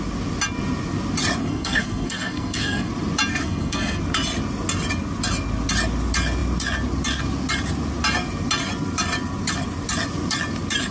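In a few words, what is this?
spatula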